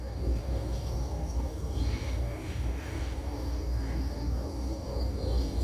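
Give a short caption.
Outdoor park ambience.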